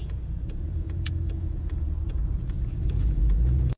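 Car cabin noise from a moving car: low engine and road rumble with a steady hum, growing louder near the end, with a few light knocks of the phone being handled. It cuts off suddenly just before the end.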